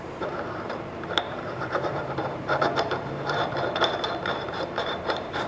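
A threaded pipe nipple being screwed into a pipe fitting by hand: the threads scrape and rasp in short irregular turns, with a few sharp clicks.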